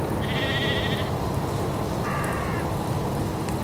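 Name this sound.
sheep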